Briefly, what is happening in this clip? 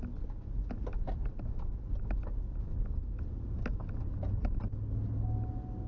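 Car heard from inside the cabin: steady low engine and road rumble.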